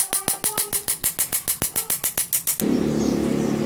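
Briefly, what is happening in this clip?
Spoon scraping and pressing wet vegetable pulp through a fine-mesh metal strainer.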